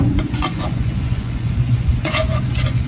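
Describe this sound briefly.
Metal utensil scraping and clinking against a cast iron skillet as mushrooms are scooped out, in a few separate short clatters, some with a brief ring. An insect chirps faintly and steadily in the background.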